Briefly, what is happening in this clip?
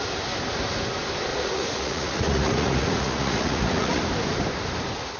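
Rolls-Royce Trent 700 turbofan engines of an Airbus Beluga XL taxiing past at low thrust: a steady jet whine over a broad rush.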